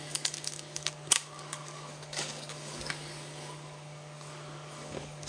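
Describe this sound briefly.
A knife blade scraping and a black tape layer peeling off the bottom of a plastic 3D-printed part.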